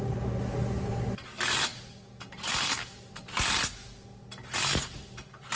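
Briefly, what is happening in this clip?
Steady hum of a cylinder-honing machine with metal clicks and clanks as a torque plate is fitted and bolted to a Ford 351 Windsor block.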